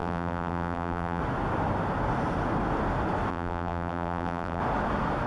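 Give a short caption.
Steady outdoor background noise: a continuous low rumble and hiss with no distinct events and no change in level.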